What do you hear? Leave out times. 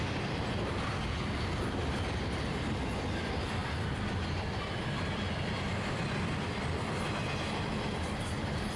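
CSX intermodal freight train's double-stack container cars rolling past steadily, steel wheels on the rails making a continuous loud clatter.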